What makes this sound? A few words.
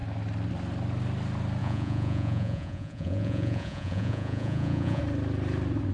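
ATV engine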